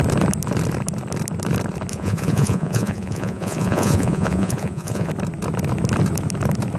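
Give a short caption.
Wind and road noise picked up by a bicycle-mounted camera while riding, a steady rushing rumble that swells and eases, with many small rattles and clicks throughout.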